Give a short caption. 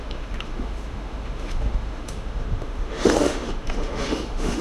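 A person eating close to the microphone.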